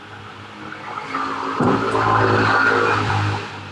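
A motor vehicle passing, its engine hum swelling and fading over about two and a half seconds, with a sudden knock about two seconds in.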